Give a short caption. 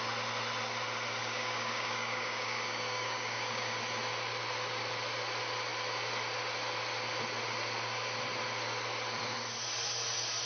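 Festool Rotex RO 90 sander running steadily with its triangular delta pad, sanding into the corners and slats of a wooden chair.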